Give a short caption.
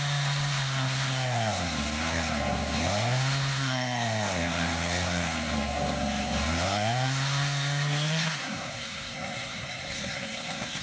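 Stihl MS880 chainsaw at full throttle, ripping a slab from a wide willow log on a chainsaw mill.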